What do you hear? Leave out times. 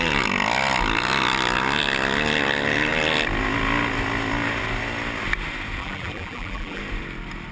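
Race quad's engine revving hard and backing off while ridden over a motocross track, its pitch rising and falling with the throttle.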